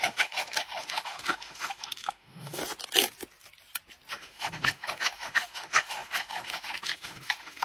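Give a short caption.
Giant panda chewing on a pumpkin.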